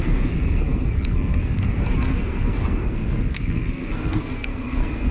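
Wind buffeting the camera microphone over the tyres of a Rocky Mountain Element C70 full-suspension mountain bike running on a dirt trail at speed, with scattered sharp clicks and rattles from the bike.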